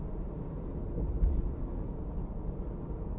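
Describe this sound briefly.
Road and engine rumble of a car driving, a steady low noise.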